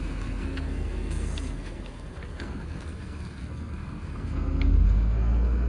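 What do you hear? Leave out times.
Loaded heavy lorry's diesel engine running low and steady as the truck is moved.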